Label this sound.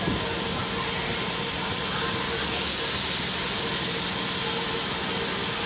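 metro train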